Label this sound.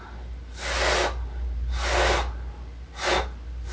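blowing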